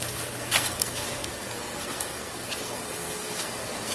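Steady industrial-shop background noise with a low machine hum that dies away about one and a half seconds in, and a few light clicks and knocks from a handheld camera being carried across the shop floor.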